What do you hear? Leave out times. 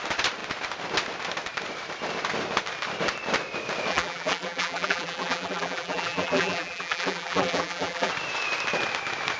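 Massed bottle rockets of the Yanshui beehive fireworks going off in a continuous dense crackle of rapid bangs.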